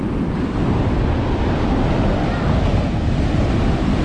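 Heavy storm surf breaking and washing up the beach in a continuous rush, with strong wind buffeting the microphone.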